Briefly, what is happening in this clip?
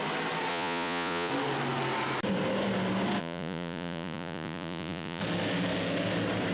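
Dirt modified race cars' V8 engines running at speed around the oval, a loud steady mass of engine noise.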